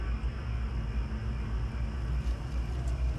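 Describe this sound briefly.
Night-woods ambience: a steady low wind rumble under a steady high chirring of insects.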